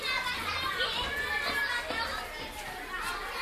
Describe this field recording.
schüler auf pausenhof und in den schulgängen, project: : resonanzen - neanderland - social ambiences/ listen to the people - in & outdoor nearfield recordings